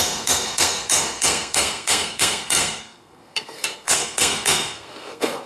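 Hammer striking a rivet snap held on an eighth-inch rivet, forming its dome head. Sharp metallic blows come about three a second, break off briefly a little past halfway, then resume for a few more and end with lighter taps.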